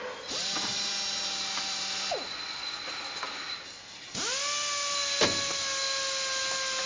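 A power tool run twice: its motor spins up, holds a steady whine with a hiss over it, and winds down, first briefly and then for about three and a half seconds.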